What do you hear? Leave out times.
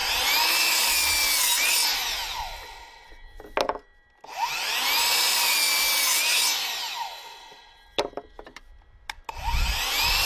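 Metabo KGS 18 LTX 216 cordless sliding mitre saw, its brushed 18-volt motor spinning a 216 mm 40-tooth blade, cross-cutting a length of timber into short blocks.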